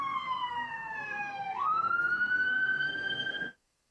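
Emergency vehicle siren wailing: its pitch slides slowly down, sweeps quickly back up about two seconds in and holds, then cuts off abruptly near the end.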